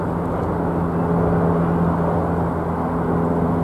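Jabiru UL-450 light aircraft's Jabiru 2200 four-cylinder engine and propeller running steadily as it flies over: a low, even hum that grows a little louder about a second in.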